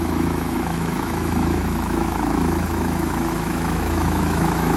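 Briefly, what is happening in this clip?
Helicopter on the ground with its engine running and main rotor turning: a steady, loud drone.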